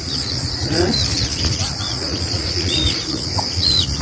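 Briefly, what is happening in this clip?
Aseel chicks peeping.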